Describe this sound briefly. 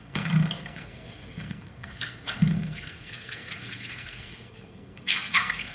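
A bitter gourd is handled in gloved hands and moved about on a stainless steel pan, giving soft rustling and scraping in several stretches.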